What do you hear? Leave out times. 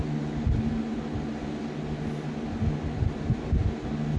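A steady mechanical hum with several steady low tones, like a fan or air-conditioning unit running, with irregular low bumps throughout.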